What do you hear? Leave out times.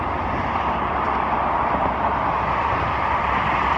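Steady highway traffic noise rising from below.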